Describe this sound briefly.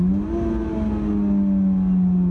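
Honda Accord CB7's four-cylinder engine running hard at high revs under track driving, heard loud from inside the cabin.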